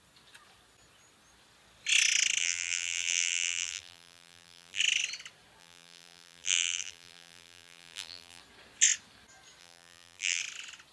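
Caged murai air songbird singing in loud bursts: a long phrase of about two seconds starting about two seconds in, then three shorter phrases a second or so apart, with one short sharp note between the last two.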